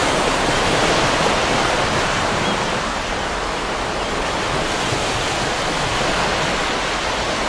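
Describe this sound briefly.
City ambience: a steady wash of distant noise with no distinct events, slowly swelling and easing.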